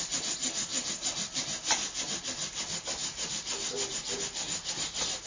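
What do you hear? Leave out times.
Small hand saw cutting through a woody branch in quick back-and-forth strokes.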